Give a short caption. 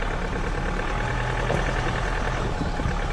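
Ford Ranger Raptor pickup's engine running low and steady as the truck crawls off-road at walking pace, with a few light knocks scattered through.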